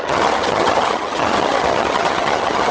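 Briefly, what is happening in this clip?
A tritraca, a Catalan string of firecrackers, going off along the ground: rapid, irregular bangs, a few louder than the rest, over a continuous fizzing crackle.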